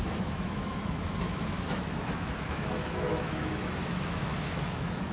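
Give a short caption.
Union Pacific heritage passenger cars rolling past on the rails with a steady rumble.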